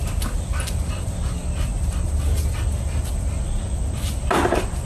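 Dog panting, with one short, loud bark about four and a half seconds in.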